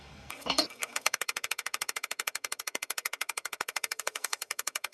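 Rapid, evenly spaced hammer blows on steel, about ten a second, each with a short metallic ring, starting about a second in after a brief low hum.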